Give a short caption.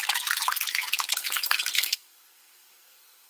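Kitchen prep sounds: short bursts of crackling grinding from a pepper mill seasoning raw oysters.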